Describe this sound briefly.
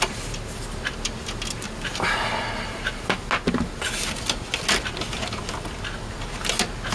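Scattered metallic clicks and knocks from hands working a steel PC case and its power supply loose.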